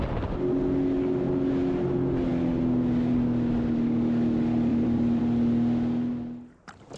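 Sea-Doo FishPro Trophy jet ski running at speed over flat water: a steady engine drone whose pitch sinks slightly, over the rush of spray. It cuts off suddenly about six and a half seconds in, leaving quiet water with a couple of faint knocks.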